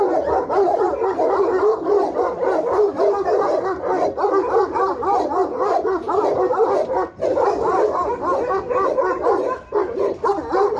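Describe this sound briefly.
Several large guard dogs, Central Asian Shepherds (Alabai) and Tibetan Mastiffs, barking at once in a continuous, overlapping din.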